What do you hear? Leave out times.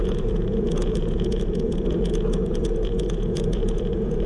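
Wind buffeting the microphone of a camera on a road bike at about 38 km/h, with steady tyre noise on rough asphalt and light, frequent ticking and rattling from the bike and mount.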